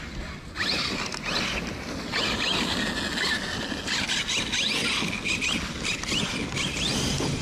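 RC monster truck's brushless electric motor whining up in pitch again and again as it accelerates, over scattered knocks and rustling as it drives through grass.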